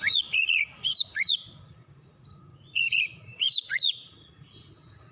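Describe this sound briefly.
Oriental magpie-robin singing.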